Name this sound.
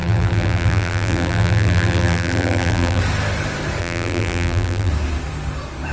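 vehicle engine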